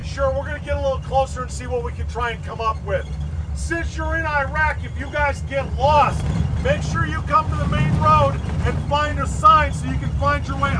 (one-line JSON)
{"title": "MCAGCC Twenty Nine Palms, Twentynine Palms, CA, USA - Simulation Iraqi village Twentynine Palms", "date": "2012-04-18 10:53:00", "description": "Tour guide setting the stage as we approach the simulated Iraqi village named Wadi al-Sahara.", "latitude": "34.25", "longitude": "-116.02", "altitude": "634", "timezone": "America/Los_Angeles"}